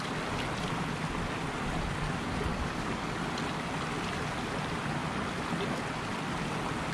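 Steady rushing of hot-spring water flowing over the volcanic crater ground, an even wash of noise with no break.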